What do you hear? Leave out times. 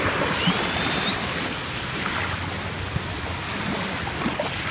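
Small waves washing onto a sandy beach.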